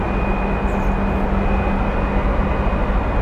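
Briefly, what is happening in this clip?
Large Stena Line ferry's engines and machinery running as it moves past: a steady low hum and a thin, steady high whine over a constant rumble.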